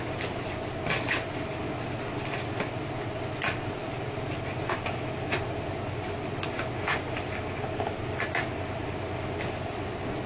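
A cat's paws and claws batting and scratching at a cardboard box, making scattered sharp taps, the loudest about three and a half and six and a half seconds in, over the steady hum of an electric fan.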